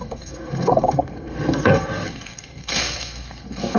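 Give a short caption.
Ninja air fryer's basket and parts clinking and knocking as they are handled and set in place: a handful of sharp taps.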